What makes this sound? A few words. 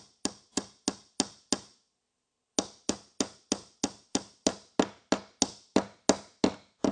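hammer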